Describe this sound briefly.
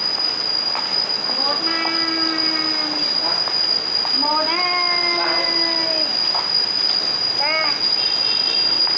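Insects droning steadily in the trees at one high pitch, with faint scattered clicks.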